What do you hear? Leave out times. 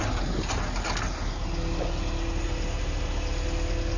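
JCB 140 tracked excavator's diesel engine running steadily under digging load, with tones shifting in pitch as the hydraulics work. A few sharp knocks and clanks come as the bucket scrapes into the soil and stones.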